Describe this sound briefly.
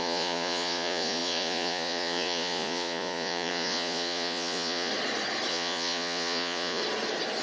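Embraer E175 regional jet on final approach, its turbofan engines giving a steady whine and rush with no change in level.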